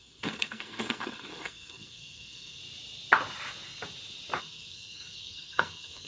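Bamboo poles clattering together as they are handled, followed by several separate sharp knocks of bamboo on bamboo, the loudest about two and a half seconds in. A steady high insect drone runs underneath.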